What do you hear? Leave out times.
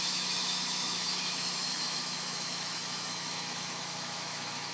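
Tru-Cut HS-70 bandsaw mill running steadily, its band blade finishing a cut through a large log: a high hiss of sawing over a steady engine hum.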